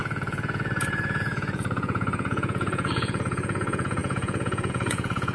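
A small engine running steadily, with a fast, even pulsing throb.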